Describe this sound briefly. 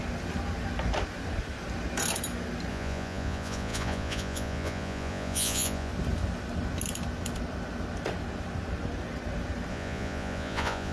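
Socket wrench working a 10 mm nut: scattered metal clinks and a few short runs of ratchet clicking, over a steady low hum.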